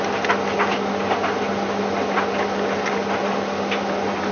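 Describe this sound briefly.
Hotpoint Aquarius+ TVF760 vented tumble dryer running on its Iron dry program.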